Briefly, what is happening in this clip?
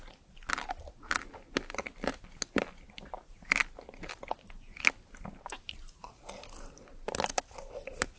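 Biting and chewing of a pink-coated ice cream bar on a stick, close to the microphone: irregular crunches and crackles as the hard coating breaks.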